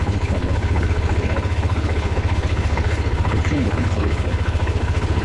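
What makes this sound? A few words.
scooter engine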